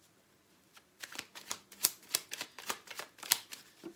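Tarot deck being shuffled by hand: a run of quick, irregular card clicks starting about a second in.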